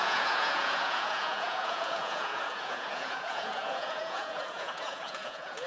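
Sitcom studio audience laughing. The laughter breaks out all at once, is loudest at the start and slowly dies away.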